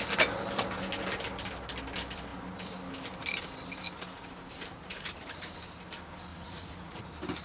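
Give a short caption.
Small metallic clicks and taps as steel grub screws are started by hand into the pin chambers of a euro lock cylinder.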